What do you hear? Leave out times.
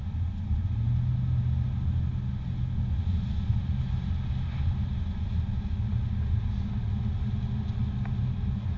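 Steady low rumble of a car's engine and tyres heard from inside the cabin while cruising along the road.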